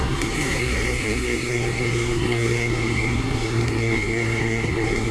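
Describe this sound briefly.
Small motorcycle engine running at steady cruising revs.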